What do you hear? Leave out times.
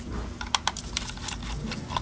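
Scattered small clicks and taps of hard plastic and metal as a Logitech G Pro Wireless mouse is handled and its base screws are undone with a small precision screwdriver, the tiny screws set down on a rubber mat.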